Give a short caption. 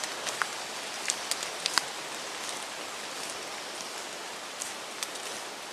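Steady rain falling on forest foliage, with many scattered sharp drop ticks.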